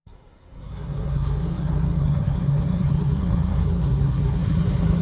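Tow vehicle's engine running steadily while backing a boat trailer down a ramp, fading in during the first second.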